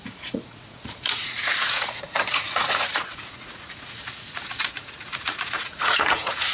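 Soft, intermittent rustling as a bare hand brushes and pats loose glitter onto a glitter-coated tumbler lying on paper.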